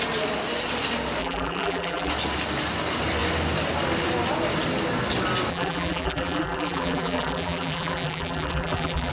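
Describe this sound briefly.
Outdoor street ambience: a steady low rumble throughout, with faint, indistinct voices in the background.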